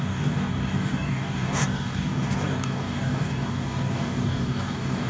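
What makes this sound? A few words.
machine hum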